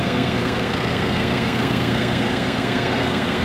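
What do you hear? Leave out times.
JCB telehandler's diesel engine running steadily while its boom lifts a tractor front linkage on chains.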